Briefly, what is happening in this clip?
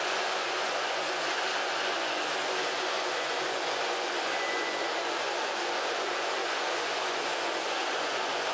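Several motocross motorcycles circling inside a steel mesh globe of death, their engines running together as one loud, steady engine noise.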